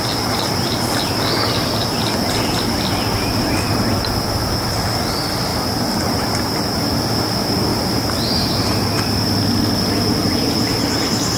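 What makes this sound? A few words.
insects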